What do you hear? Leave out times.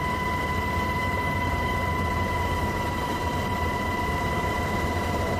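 UH-60 Black Hawk helicopter heard from on board: a steady drone with a constant high whine.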